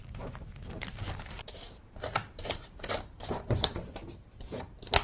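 Blue painter's tape being peeled off a foam seat base and the cotton cover being cut back, heard as a string of short, irregular tearing and cutting sounds.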